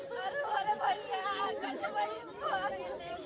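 Voices of a crowd of people talking and calling out, with one long, drawn-out wavering voice held under the broken speech.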